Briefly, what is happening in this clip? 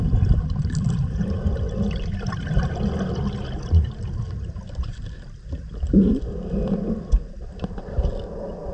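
Muffled underwater noise around a cave diver swimming on a closed-circuit rebreather.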